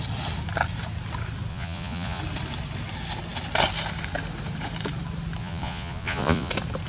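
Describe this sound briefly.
Thin plastic cup crinkling and crackling as a macaque handles it: a few short sharp crackles.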